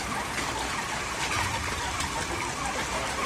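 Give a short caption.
Steady splashing and churning of pond water as a dense crowd of fish jostles at the surface to feed.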